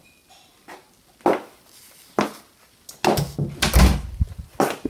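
Footsteps of hard-soled black shoes on a wooden parquet floor, single knocks about a second apart, then a quick run of knocks with a heavy, deep thump about four seconds in.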